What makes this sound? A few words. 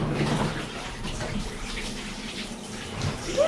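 bathwater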